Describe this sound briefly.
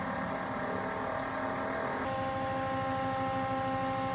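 Hyd-Mech V18A vertical band saw running: a steady mechanical hum with several steady whining tones.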